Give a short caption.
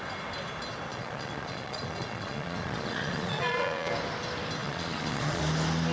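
Diesel locomotive air horn of an approaching Florida East Coast Railway train sounding for a grade crossing.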